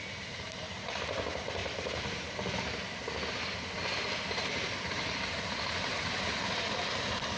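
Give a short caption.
Ridable live-steam miniature locomotive pulling a train of riders' cars along the track, growing louder as it nears and loudest as the locomotive and its cars roll past.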